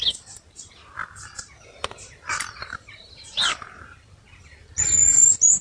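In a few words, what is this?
rooster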